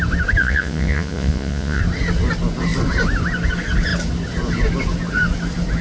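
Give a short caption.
Canada geese calling, short rising-and-falling calls in quick runs one after another, over a steady low hum.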